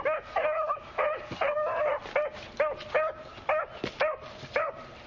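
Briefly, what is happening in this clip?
Beagles baying.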